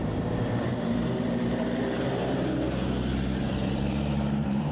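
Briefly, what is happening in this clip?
Off-road 4x4 engines running.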